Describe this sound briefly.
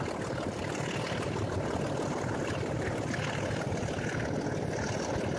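Diesel-hauled passenger train running at speed, heard from an open carriage window.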